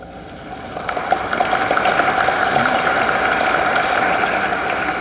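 Audience applauding, swelling about half a second in and tapering off near the end.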